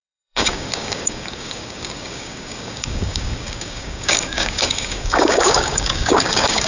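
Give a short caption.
Handling noises in a small boat: a few sharp clicks and knocks.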